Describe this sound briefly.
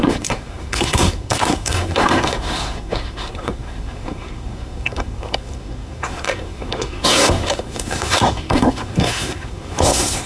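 Craft paper being handled on a scoring board: irregular rustles, scrapes and light taps.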